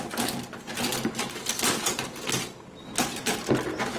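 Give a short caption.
Grey plastic kit sprue of Fine Molds 1/72 F-14A wing and tail parts being handled and turned over on a cutting mat: rapid clicking and rattling of the plastic.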